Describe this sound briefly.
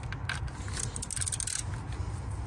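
Metal hand tools clinking and rattling in short irregular bursts, with scattered sharp clicks, over a low steady hum.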